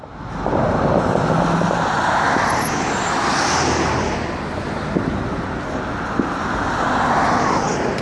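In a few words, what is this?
fireworks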